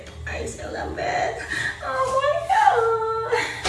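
A woman's wordless vocalizing, drawn out and sliding up and down in pitch, the pleased sound of someone who has just tasted the food.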